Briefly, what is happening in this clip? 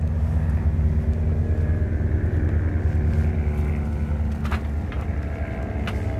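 Small wood fire of dry sticks in a metal fire bowl crackling.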